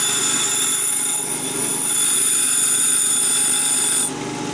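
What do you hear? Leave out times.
Bench grinder running steadily while a steel Allen key is held against the corner of its wheel to grind a groove round it: a high grinding hiss in five passes.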